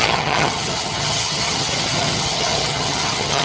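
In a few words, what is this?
adhesive tape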